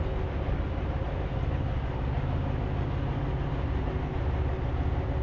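A heavy vehicle's engine running steadily close by: an even low rumble with a steady drone over it.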